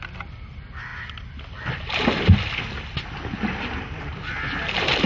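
Water splashing and wet lagoon sand slapping down as sand is shovelled and washed at the water's edge, with one sharp thud about halfway through.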